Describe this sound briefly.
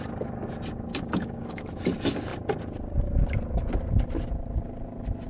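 Small boat engine running at a steady drone while the boat moves, with scattered short knocks against the wooden hull.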